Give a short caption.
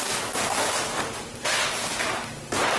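Hands rubbing and sliding over foam wing cores as they are pressed down into their foam bed: a run of dry scuffing and rustling strokes.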